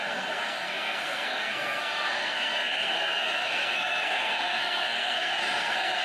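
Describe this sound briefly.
A large crowd's steady hum of many voices, with faint wavering calls mixed in.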